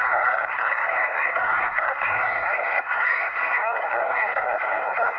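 Steady hiss of a ham radio transceiver receiving on upper sideband at 144.148 MHz, with band-limited static and no voice heard.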